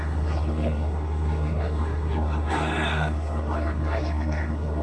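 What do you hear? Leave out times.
Large truck-mounted diesel generator running steadily with a deep, even hum, with people talking close by over it.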